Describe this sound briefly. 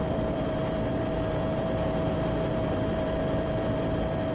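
Helicopter engine and rotor noise heard from inside the cabin.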